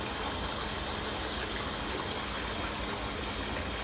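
Steady rush of running water, an even hiss that holds level without breaks.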